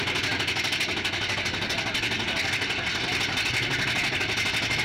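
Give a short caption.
Big Thunder Mountain Railroad mine-train coaster running along its track, heard from on board: a loud, steady rush and rumble of the cars' wheels on the rails.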